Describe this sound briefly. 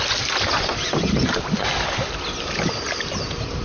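Small boat on the water: a steady wash of water noise with scattered, irregular light knocks against the hull.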